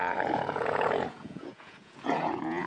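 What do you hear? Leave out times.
A camel calling.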